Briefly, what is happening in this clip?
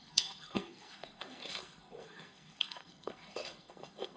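Close-up chewing and lip-smacking of someone eating by hand: a run of short, irregular wet mouth clicks.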